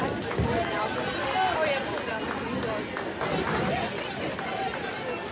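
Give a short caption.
Indistinct chatter of several people talking at once, with scattered sharp clicks.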